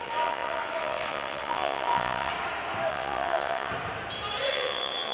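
Handball being played in a sports hall: the ball bouncing on the court under crowd voices, then a referee's whistle blown in one long steady blast from a little past three and a half seconds in, stopping play.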